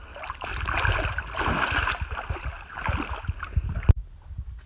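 Shallow marsh water sloshing and splashing as someone wades through it, strongest in the first two seconds and fading out, then a single sharp click about four seconds in where the sound cuts off.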